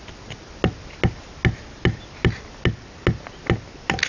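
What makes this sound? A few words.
wooden mallet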